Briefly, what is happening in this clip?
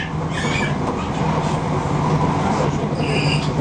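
Passenger train running along the line, heard from inside the carriage: a steady rumble of the wheels on the rails and the coach, with a few brief higher squeaks or rattles.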